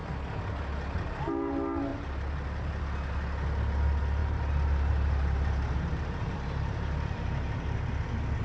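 A short horn blast of several tones sounding together, about a second in, over a steady low rumble of passing parade traffic.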